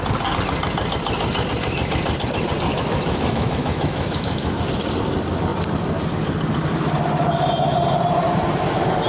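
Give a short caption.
An engine running steadily.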